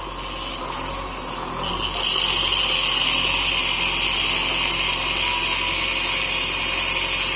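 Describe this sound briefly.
JCB backhoe loader's diesel engine running under load with a high whine as the front loader arm lifts.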